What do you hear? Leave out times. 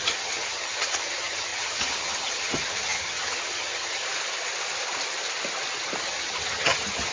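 Steady rush of water, with irregular sharp taps and clicks scattered through it.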